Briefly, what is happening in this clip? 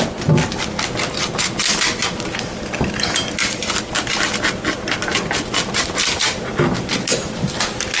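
Rolling pizza cutter wheel crunching through a baked tortilla-crust pizza and pressing against the pizza pan beneath, in many sharp, irregular crunches and clicks as it is pushed back and forth.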